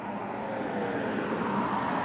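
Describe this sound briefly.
A car passing on the road.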